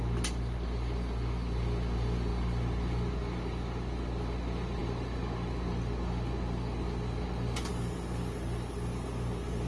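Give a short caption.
Steady low hum of a rolled ice cream machine's refrigeration unit cooling its steel plate, with a few light clicks and taps as metal spatulas and chocolate-covered pretzels are set down on the frozen plate.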